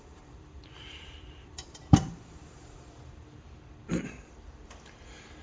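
Metal heater parts handled on a cloth-covered workbench: a few light clicks, then one sharp knock about one and a half seconds in, and a duller bump about three and a half seconds in, with faint rustling.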